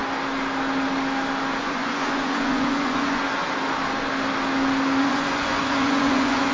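Steady electric machine noise: an even rushing of air over a constant low hum, with a fainter higher tone above it.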